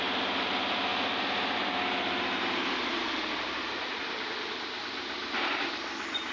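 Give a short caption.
Sonalika tractor's diesel engine running steadily while its hydraulic tipping trolley is raised to unload sand.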